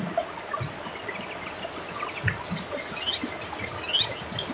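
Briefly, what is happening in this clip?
Several birds chirping and singing in quick runs of high notes and trills over the steady burble of a flowing river.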